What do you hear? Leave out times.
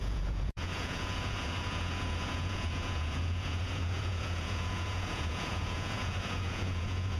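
Sportfishing boat's engines running at cruising speed under way, a steady low drone over the rush of water and wake.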